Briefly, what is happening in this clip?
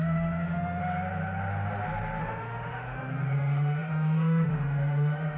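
BMW touring race car engine heard from inside the cockpit under acceleration.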